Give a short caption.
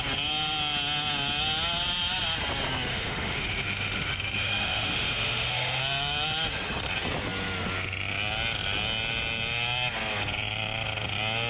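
Racing kart engine running hard.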